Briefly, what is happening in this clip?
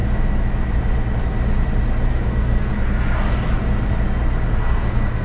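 Mercedes-Benz bus driving at a steady speed, heard from the cab: a constant low engine drone with tyre and road noise, and a thin steady high whine above it.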